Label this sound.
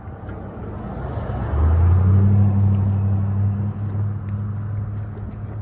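engine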